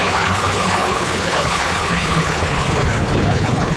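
Steady drone of Ministox stock car engines running, its note dropping a little about three seconds in, with spectators' voices over it.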